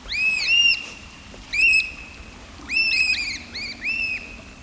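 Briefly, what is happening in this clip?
Birds calling: short, clear, arched notes in clusters of two to four.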